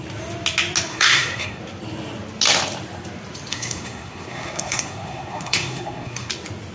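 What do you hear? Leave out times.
Raw crabs being broken apart by hand: a handful of sharp cracks and snaps as shells are prised open and legs pulled off, spaced irregularly.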